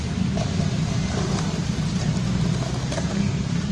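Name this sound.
skateboard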